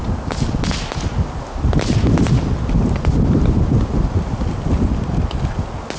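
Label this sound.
firecracker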